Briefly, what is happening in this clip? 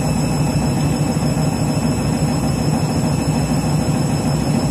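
Front-loading washing machine humming steadily and evenly while its drum stands still with water in it, typical of the drain pump running ahead of the spin.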